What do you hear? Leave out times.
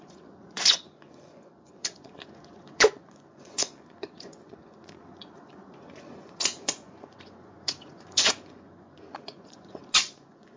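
Close-miked eating sounds of a soft, chewy fruit mochi filled with hallabong citrus.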